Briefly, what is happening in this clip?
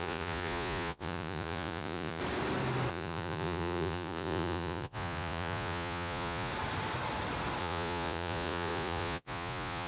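Freeway traffic on a wet road: a steady hiss of tyres throwing spray, with the low drone of passing semi-truck engines in places.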